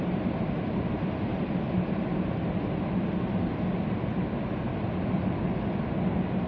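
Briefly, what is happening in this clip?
Steady road noise heard inside a car's cabin as it drives through a highway tunnel: an even rush of tyre noise with a low, steady hum.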